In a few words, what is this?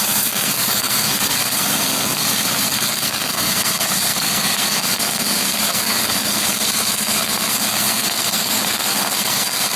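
boat motor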